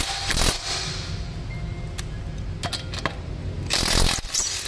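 Makita DTW700 18V cordless impact wrench hammering on a car's wheel lug nuts in two short bursts, one in the first second and another about four seconds in.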